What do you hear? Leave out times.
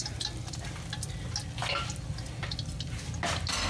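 Wooden spoon stirring fried potatoes and onions in a stainless-steel mesh strainer, with scattered knocks and clicks of the spoon and pan against the metal.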